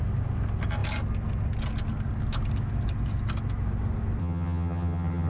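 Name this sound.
socket ratchet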